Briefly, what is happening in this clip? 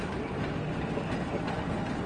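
A passenger train's coaches rolling past, with a steady loud rumble of steel wheels on the rails and scattered clicks.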